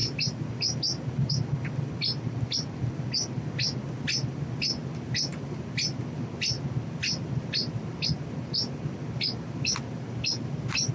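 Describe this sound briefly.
Baby parrot chick peeping.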